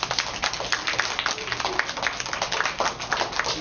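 An audience of schoolchildren applauding: many hands clapping in a dense, uneven patter.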